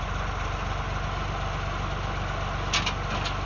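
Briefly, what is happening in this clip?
John Deere 2240 tractor's three-cylinder diesel engine idling steadily.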